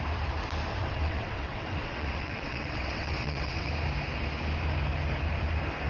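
Low, steady outdoor rumble with a faint hiss, slowly growing louder toward the end, and a single sharp click about half a second in.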